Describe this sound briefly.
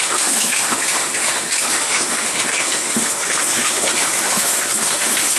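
A group of young pigs eating chopped green fodder.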